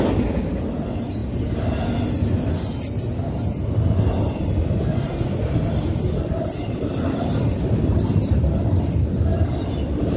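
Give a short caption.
Double-stack intermodal container train's well cars rolling past: a steady rumble of steel wheels on the rail, with scattered sharp clicks and rattles.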